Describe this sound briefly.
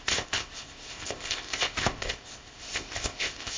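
A deck of cards being shuffled overhand by hand: a quick, uneven run of soft clicks as the cards slap together.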